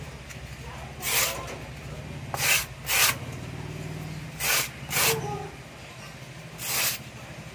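Fingers rubbing and scraping the rough cut edge of a styrofoam disc to clean it up, in about seven short separate strokes.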